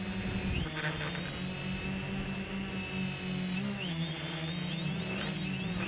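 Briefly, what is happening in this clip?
Drone's electric motors and propellers whining steadily, the pitch wavering up and down as it manoeuvres.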